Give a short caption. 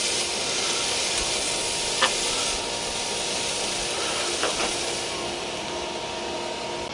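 Raw tri-tip sizzling on a hot kamado grill grate, a steady hiss.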